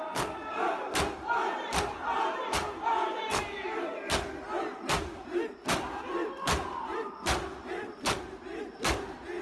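A crowd of mourners performing matam, striking their chests with their palms in unison, a little more than one beat a second. Massed voices chant and shout between the strikes.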